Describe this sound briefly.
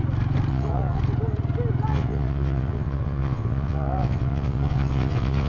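An engine running steadily: a low drone with fast, even pulsing throughout, with faint voices over it.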